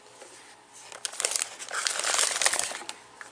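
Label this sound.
plastic packet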